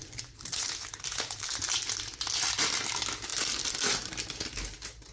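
Foil wrapper of a Topps Chrome baseball card pack crinkling and being torn open, a run of crackly rustles with a sharp rip about four seconds in.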